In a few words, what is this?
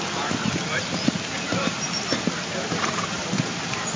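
horse hooves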